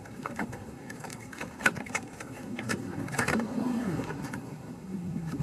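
Scattered light plastic clicks and knocks as the electric cooling fan shroud is worked into its slots on the radiator, with a low wavering tone in the second half.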